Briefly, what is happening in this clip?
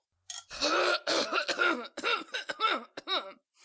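A person coughing hard after smoking cannabis. A faint rapid bubbling comes first.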